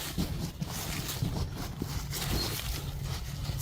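Gloved hand digging and rustling through loose potting soil and dry leaves in a grow bag, with irregular small crunches and knocks.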